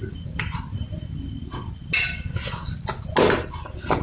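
Metal spoon clinking against a glass dish a few times, with two sharper knocks about two and three and a half seconds in.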